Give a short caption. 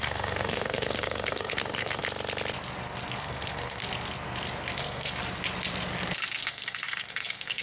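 A thin stream of water pouring from a tube past a loudspeaker driven with a 24 Hz tone, making a steady splashing hiss.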